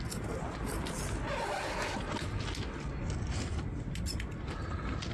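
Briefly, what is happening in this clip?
Absima Sherpa radio-controlled scale crawler driving slowly over loose river stones: pebbles clicking and crunching under its tyres, over a low steady hum.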